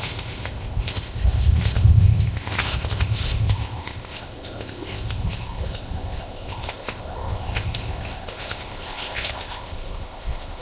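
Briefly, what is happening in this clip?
Green coconut palm frond strips rustling and crackling in the hands as they are woven together, with many small scattered clicks. Under it run a steady high whine, a low rumble and faint bird calls.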